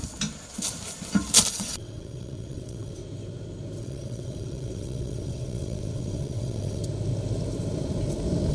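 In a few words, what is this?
truck engine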